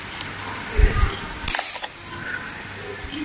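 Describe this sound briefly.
Wire cutters snipping a freshly wrapped 24-gauge 316L stainless steel coil wire.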